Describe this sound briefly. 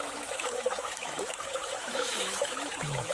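Shallow stream flowing over rocks: a steady rush and trickle of water.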